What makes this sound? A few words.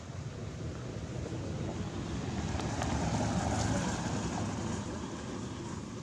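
ambient noise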